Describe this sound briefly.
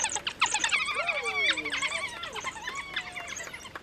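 African wild dogs twittering: many rapid, high-pitched chirps and squeals overlapping.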